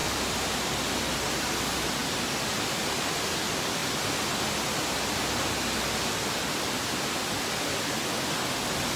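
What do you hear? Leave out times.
A steady, even hiss that does not change in level.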